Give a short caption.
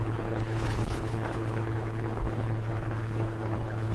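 Electric RC plane motor and propeller running at steady cruise throttle, a loud constant drone heard through the onboard FPV camera's audio.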